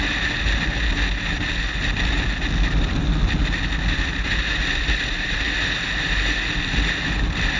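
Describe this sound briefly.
Steady wind rush over a helmet-mounted action camera's built-in microphone at motorway speed, with the even drone of a Yamaha FZ6 Fazer's inline-four engine holding a constant cruise.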